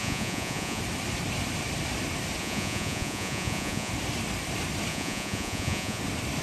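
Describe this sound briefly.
Sol Duc Falls: the river pouring in several channels into a rock gorge, a steady, even rush of falling water.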